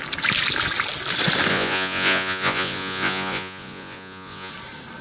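Splashing and sloshing in shallow river water as a hand lets a small caught fish go. The splashing is sharp and busy at first and dies away a little past halfway.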